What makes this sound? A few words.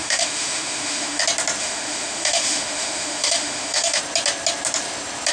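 computer keyboard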